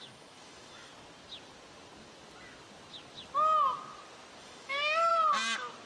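Peafowl calling: two loud, wailing calls that rise and fall in pitch, the first short at about three and a half seconds in, the second longer about a second later, with a brief rattling note near its end.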